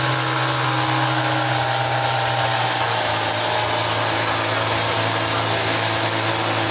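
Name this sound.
car engine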